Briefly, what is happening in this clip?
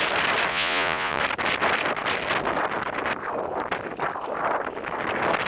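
Rushing wind noise on a helmet camera's microphone as a mountain bike descends a rough dirt trail, with frequent knocks and rattles from the tyres and bike over bumps.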